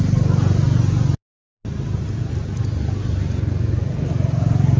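Steady low hum of an engine running nearby, with no change in speed. It breaks off in a short gap of silence about one and a half seconds in.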